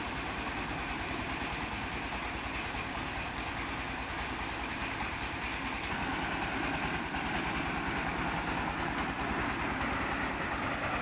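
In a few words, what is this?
rice mill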